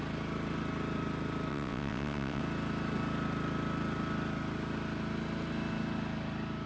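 Walk-behind brush mower's gas engine running steadily as the machine is driven through tall grass, easing off slightly near the end.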